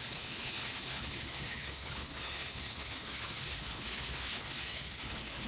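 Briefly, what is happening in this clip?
Angle grinder with a cut-off disc cutting through a metal pipe, giving a steady high grinding hiss.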